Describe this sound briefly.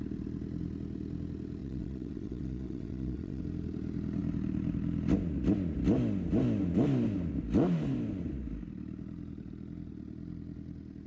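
Honda CBR1000RR Fireblade's inline-four engine idling steadily through an Arrow aftermarket silencer.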